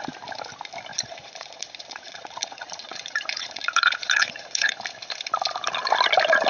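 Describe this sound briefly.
Water sounds: scattered drips and splashes over a faint steady hum.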